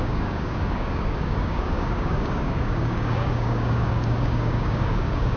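Steady road traffic along a city street, with a continuous low hum under it.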